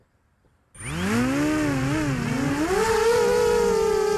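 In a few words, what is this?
quadcopter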